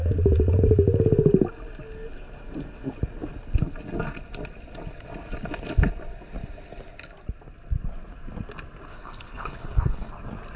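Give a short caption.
Underwater sound picked up by a diver's camera.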